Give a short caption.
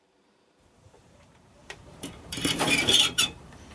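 Metal hand tools clinking and clattering as they are handled on a wooden workbench.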